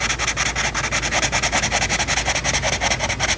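Wax crayon rubbed back and forth on paper in rapid, even strokes, coloring in a patch of the drawing.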